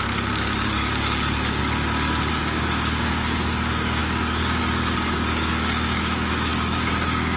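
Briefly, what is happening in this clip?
Al-Ghazi tractor's diesel engine running steadily under load, powering a mustard thresher whose drum and fans make a constant whirring rattle.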